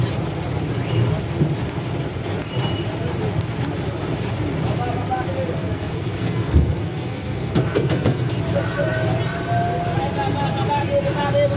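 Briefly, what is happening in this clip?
A bus or minibus engine running steadily at low speed, heard from inside the cab, with street voices and traffic around it.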